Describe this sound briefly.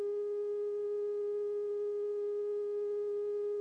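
Videotape line-up tone (bars and tone).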